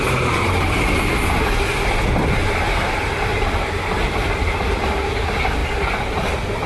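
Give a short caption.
Freightliner Class 66 diesel locomotive (EMD two-stroke V12) hauling a container freight train past.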